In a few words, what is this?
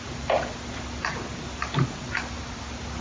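window blind hardware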